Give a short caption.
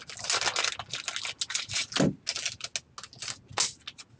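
Foil trading-card pack being handled and torn open by hand.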